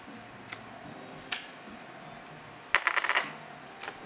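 Poker chips clicking against each other: a few single light clicks, then a short clattering run about three seconds in.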